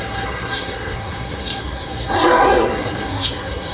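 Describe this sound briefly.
Air horn of an approaching CSX freight train's lead locomotive, an ES44DC, sounding for grade crossings.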